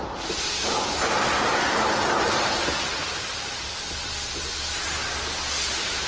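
Corrugated cardboard scraping and rustling as a cut box blank is folded along its creased lines, loudest about a half to two and a half seconds in, over a steady hiss.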